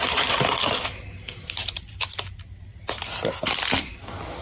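Foil hockey card packs being handled and set down on a wooden table: a crinkly rustle of the wrappers in the first second, a few light clicks and taps, then a sharper click and a louder crinkle a little after three seconds.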